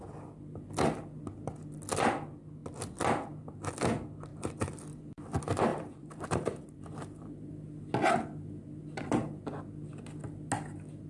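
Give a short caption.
Kitchen knife chopping walnut halves on a plastic cutting board.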